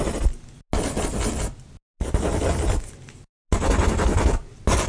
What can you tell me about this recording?
Sound effects > Objects / House appliances
Pencil scribble aggressively short
Pencil scribbles/draws/writes/strokes aggressively for a short amount of time.
draw, write